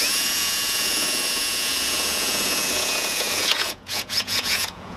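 Cordless drill with a 5/16-inch bit drilling through the steel of a Mazda Miata's inner fender. Its motor runs in one steady whine for about three and a half seconds, then gives several short bursts.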